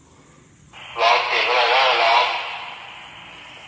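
A voice-like sound with a wavering, warbling pitch, loud for about a second and a half, then fading to a fainter drawn-out tail that cuts off suddenly.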